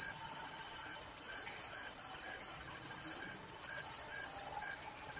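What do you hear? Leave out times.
Crickets chirping steadily in a fast, high pulsing trill.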